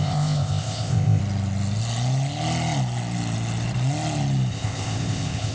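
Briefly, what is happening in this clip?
Lamborghini Aventador Roadster's V12 with an IPE Innotech exhaust idling.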